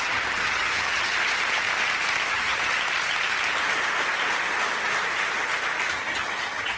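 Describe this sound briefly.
Audience applauding.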